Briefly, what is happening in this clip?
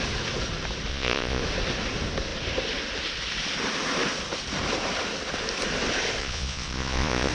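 Snowboard sliding and scraping over snow on a downhill run, a steady rushing hiss that swells and fades with the turns, mixed with wind noise on the camera microphone.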